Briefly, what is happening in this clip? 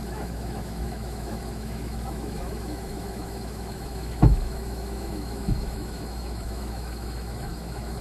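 A pump running steadily, discharging water drawn from a water-contaminated diesel fuel tank through a hose into a plastic bucket.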